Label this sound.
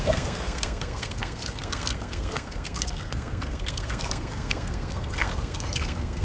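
water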